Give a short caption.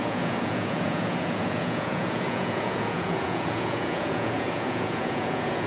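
SPS Technoscreen sheet-fed screen printing press running with a steady mechanical drone.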